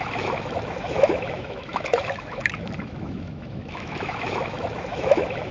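Water lapping and splashing, with small splashes scattered over a steady wash. The same few seconds of splashes repeat about every four seconds.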